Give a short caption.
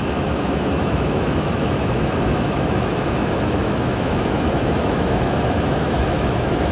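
W7 series Shinkansen trainset pulling out of the platform and gathering speed, its running noise growing steadily louder as the cars pass.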